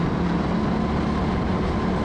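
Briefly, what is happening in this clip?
Racing go-kart engine running hard, its pitch rising and falling slowly as the kart accelerates and brakes around the track.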